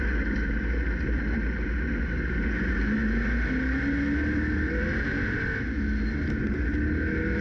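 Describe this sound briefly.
Grand National stock car's engine heard from inside the cockpit, running loud and steady on track.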